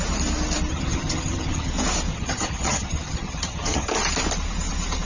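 Cardboard boxes being handled and shifted, with a few short knocks and scrapes, the loudest about two and a half and three and a half seconds in, over a steady low rumble.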